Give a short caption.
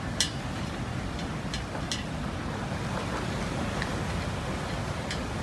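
Cats eating raw chicken from steel plates: a scattering of sharp clicks and ticks as they chew and pick at the plates.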